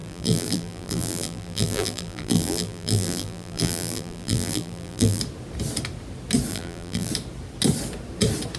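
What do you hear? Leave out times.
Rubber brayer rolling printing ink back and forth over an engraved plastic (HIPS) block.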